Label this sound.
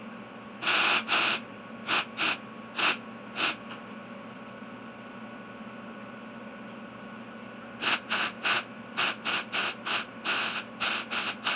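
welder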